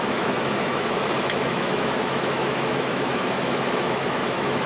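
Steady cockpit noise of a Lockheed L-188 Electra in flight: the drone of its four Allison 501 turboprop engines and airflow, with a low hum. Three faint ticks fall about a second apart near the start.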